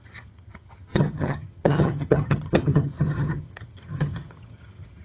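Metal handling noise of a Honda CBR600RR four-cylinder engine's cylinder block being lifted and set onto the engine's lower case: a cluster of clunks and scraping about one to four seconds in.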